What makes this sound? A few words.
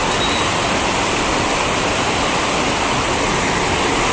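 stream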